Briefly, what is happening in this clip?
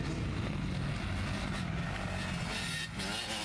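Several motocross dirt bikes riding the track, their engines revving up and down through gear changes and corners in a continuous, overlapping racket.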